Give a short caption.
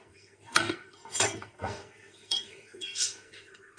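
Metal knife and cake server scraping and clinking against a glass serving plate as a slice is cut from a frozen parfait and lifted.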